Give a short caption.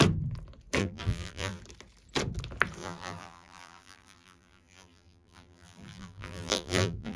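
Hands kneading and squeezing glossy slime packed with mixed-in add-ins, making sticky squelches, pops and crackles in quick, irregular bursts.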